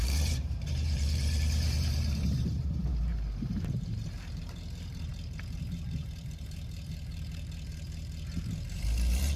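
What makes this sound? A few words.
truck engine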